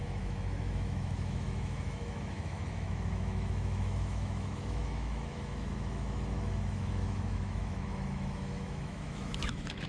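Steady low rumble and hum of a boat motor, with a quick run of sharp clicks near the end.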